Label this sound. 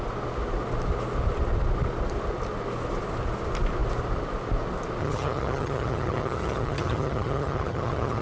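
background noise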